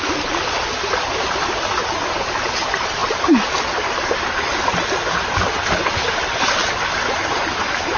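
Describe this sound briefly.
Steady rushing water noise.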